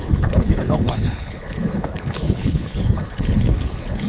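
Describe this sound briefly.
Wind buffeting a helmet-mounted camera's microphone and a mountain bike rolling fast over a dirt trail, a continuous rough rumble with scattered sharp knocks from bumps.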